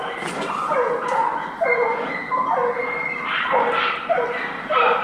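Jagdterrier hunting dogs barking and yelping in a string of short, high barks, about one or two a second, fairly faint, as the dogs work game in the cover.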